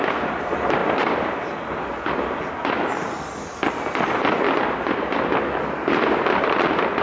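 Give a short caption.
Fireworks display.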